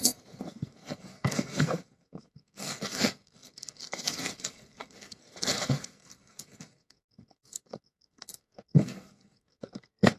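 Cardboard box and plastic bag rustling and crinkling in several bursts as a Milton insulated casserole (hotpot) is unpacked, followed by a few sharp knocks near the end as the plastic casserole and its lid are handled and set down.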